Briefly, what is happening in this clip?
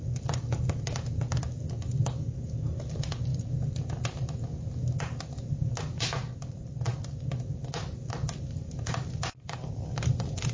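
Hinoki cypress wood burning, crackling with frequent sharp pops over a low steady hum.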